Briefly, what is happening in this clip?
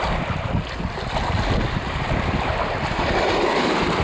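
Wind buffeting the microphone, with Columbia River water washing and lapping against a rocky shoreline.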